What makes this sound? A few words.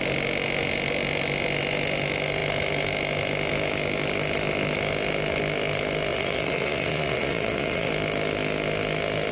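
kart engine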